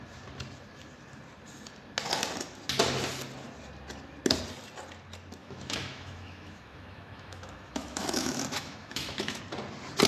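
Cardboard box being handled and its flaps pulled open: irregular bursts of scraping and rustling cardboard with a few clicks and taps.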